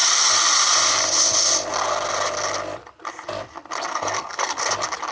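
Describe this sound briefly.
Nespresso Lattissima Pro capsule machine at work.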